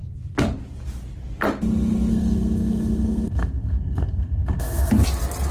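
Two sharp knocks, then a grooming tub's bathing system running: a steady hum with water flowing for about two seconds, then a louder spray of water near the end with a knock in it.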